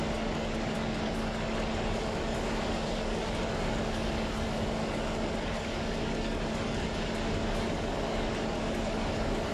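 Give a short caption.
New Holland CR 8.90 combine harvester working in wheat: loud, steady machine noise with a constant hum that holds unchanged throughout.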